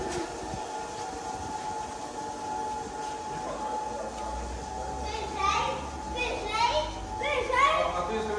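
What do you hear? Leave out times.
Two-post workshop car lift's electric hydraulic pump running steadily with a thin whine as it raises the car.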